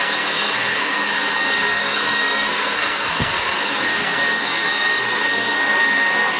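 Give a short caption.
Handheld hair dryer running steadily: an even rush of air under a constant high whine.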